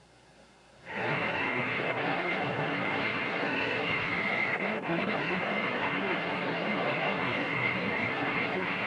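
Jet aircraft engines running: a loud, steady rush with a high-pitched whine on top, starting suddenly about a second in.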